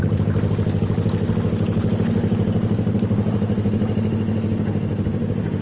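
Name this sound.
boat engine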